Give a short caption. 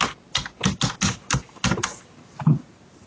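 Typing on a computer keyboard.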